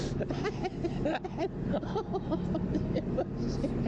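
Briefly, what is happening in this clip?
Steady low engine hum of a motor vehicle, with people's voices talking over it and a few clicks.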